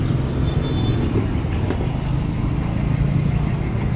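Street traffic, mainly motorbikes running past, a steady engine rumble, with one sharp click about two seconds in.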